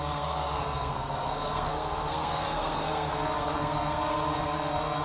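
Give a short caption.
Walkera Voyager 3 quadcopter's electric motors and propellers whining in flight, heard up close from the drone's own onboard camera.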